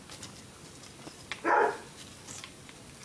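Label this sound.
dog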